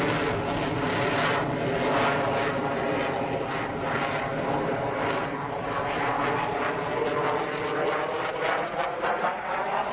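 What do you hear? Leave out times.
F-16 fighter jet engine noise during a display flight.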